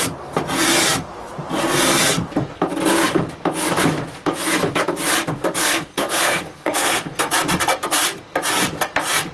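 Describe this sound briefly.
Steel card scraper pushed in repeated rasping strokes across the old painted wood of a tool chest.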